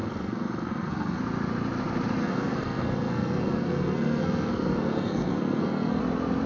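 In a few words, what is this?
motorcycle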